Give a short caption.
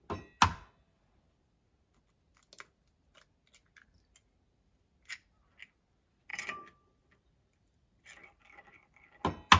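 Eggs being cracked by hand into a glass mixing bowl.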